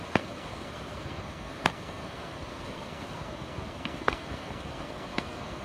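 Aerial fireworks shells bursting at a distance: about five sharp, separate bangs spread a second or so apart, over a steady rushing noise.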